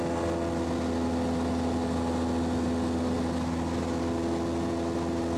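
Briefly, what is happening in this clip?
Cessna light aircraft's piston engine and propeller droning steadily in flight, heard from inside the cabin.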